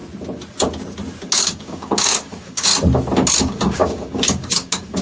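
Socket ratchet clicking in short, uneven bursts as the bolts of a rear subframe brace are run down and snugged by hand before final torquing.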